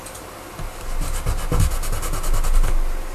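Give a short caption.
Rapid rubbing strokes of a small applicator working metallic paint onto the raised, textured surface of a paper clay relief.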